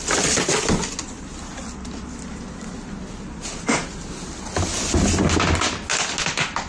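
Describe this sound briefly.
Plastic bags and bubble wrap rustling and crinkling in irregular bursts as items are pulled about and handled, with a few sharp knocks of hard objects.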